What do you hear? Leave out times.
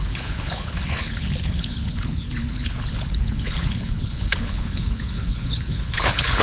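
Shallow muddy water splashing and sloshing as hands and a woven bamboo basket are worked through it.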